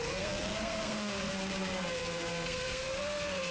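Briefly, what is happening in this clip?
Furibee X215 Pro racing quadcopter's brushless motors and propellers whining in flight, picked up loud and close by a camera mounted on the drone. The whine holds steady with its pitch wavering up and down as the throttle changes, rising briefly several times.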